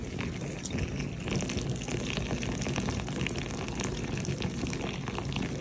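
Hot sake poured in a thin, steady stream from a ceramic flask into a glass of toasted pufferfish fins, trickling and splashing with fine crackles, a little louder through the middle.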